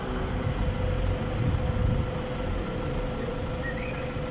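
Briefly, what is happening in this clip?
Outdoor street ambience.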